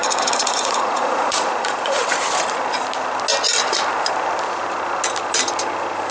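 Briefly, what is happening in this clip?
A spoon clinking and scraping against a bowl while someone eats beans and wieners.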